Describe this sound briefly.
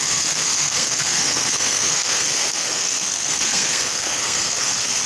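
Heavy rain pouring steadily onto a wet, puddled yard of packed dirt and concrete, with a few brief surges where it comes down harder.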